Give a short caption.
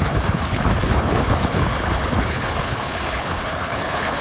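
Crawler bulldozer's diesel engine running under load as it pushes dirt with its blade, with the steady clatter of its steel tracks.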